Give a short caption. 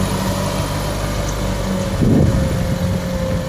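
Isuzu 700P fuel tanker truck's 190 hp diesel engine running steadily as the truck drives slowly.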